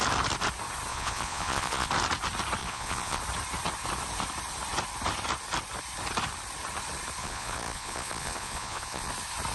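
Storm-swollen creek runoff rushing out through a breach in a sand berm, churning in standing waves and whitewater, with a steady low rumble and irregular splashing knocks throughout.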